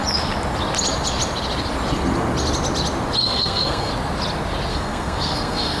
вулиця Трудова, Костянтинівка, Донецька область, Украина - Звуки воробьев
Щебет воробьев
Звук: Zoom H2n